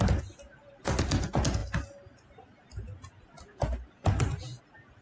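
Typing on a computer keyboard: several quick bursts of keystrokes with short pauses between them.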